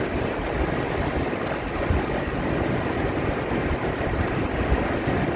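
Shallow sea water washing steadily over rocks and sand at the shoreline, an even rushing noise with a low rumble.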